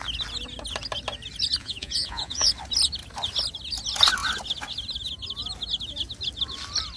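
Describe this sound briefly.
A brood of chicks peeping constantly in quick, high-pitched cheeps, with a few sharp knocks in between.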